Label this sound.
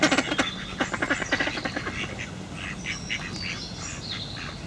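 duck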